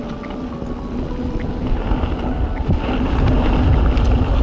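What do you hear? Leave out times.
Wind rushing over the microphone, with the tyres rolling over a dirt trail during a fast mountain-bike descent.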